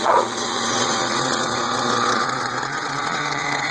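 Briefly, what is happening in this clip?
Trackstar .21 two-stroke glow-fuel racing engine in an RC buggy running steadily at idle on its first start.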